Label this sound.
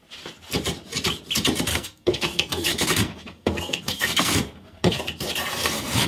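hand plane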